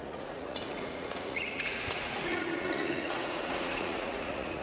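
Badminton rally: several sharp racquet hits on the shuttlecock and short high squeaks of court shoes on the floor, over a steady crowd murmur.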